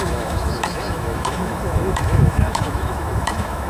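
Frescobol paddles striking the ball in a fast rally: a series of sharp, short hits about two-thirds of a second apart.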